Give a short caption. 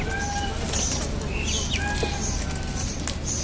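Ducklings peeping.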